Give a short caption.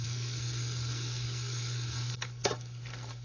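Diced sweet potato sizzling in butter in a small square frying pan while being stirred with a wooden spatula.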